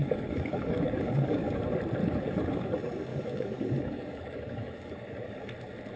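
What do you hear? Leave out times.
Scuba divers' regulator exhalations heard underwater.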